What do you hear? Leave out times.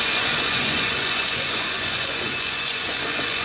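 Automatic lighter assembly machinery running: a steady loud hiss with many small clicks and rattles from its pneumatic actuators and parts feeder.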